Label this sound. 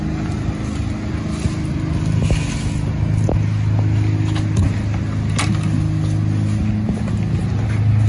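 scrub brush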